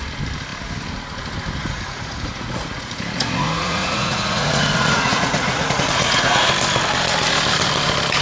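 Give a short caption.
A Beta Evo 4T four-stroke trials motorcycle engine revving up and down in short bursts.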